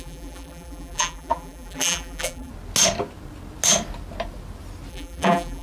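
Hammer blows on a 24 mm spanner fitted to the nut of a BMW M54 VANOS piston held in a vise: five sharp metallic strikes about a second apart, with lighter taps between them. The blows stand in for an impact wrench to shock the tight nut loose.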